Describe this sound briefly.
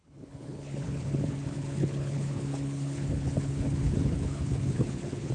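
Small boat's motor running steadily at speed, with water rushing past the hull and wind on the microphone.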